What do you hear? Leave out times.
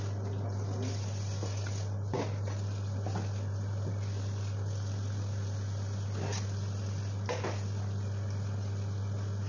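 Kitchen tap running steadily into a stainless-steel sink as vegetables and dishes are rinsed under it, with a few sharp clinks and knocks of dishes against the sink. A steady low hum sits underneath.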